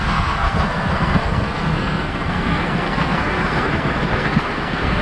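Wind buffeting the camera microphone with a steady low rumble, over the continuous hiss of skis sliding across the snow.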